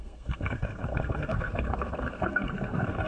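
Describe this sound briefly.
Underwater bubbling and rushing water, heard through the camera's waterproof housing.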